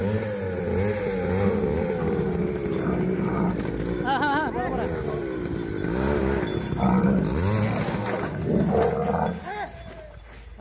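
Motorcycle engine running and revving unevenly while people shout. The engine sound stops about nine and a half seconds in, leaving only voices.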